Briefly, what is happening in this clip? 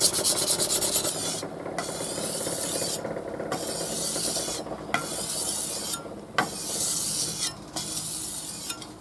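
Steel edge of an old cleaver being worked by hand with a file.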